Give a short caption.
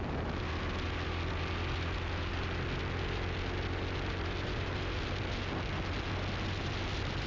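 Go-kart engine running hard on track, its pitch rising and falling as the driver lifts and accelerates through corners, with wind noise on the microphone.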